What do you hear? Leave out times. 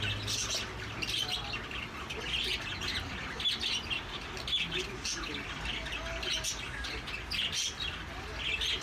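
Birds chirping over and over in short calls, with a low steady hum underneath and a couple of dull knocks.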